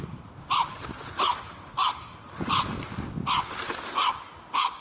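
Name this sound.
dog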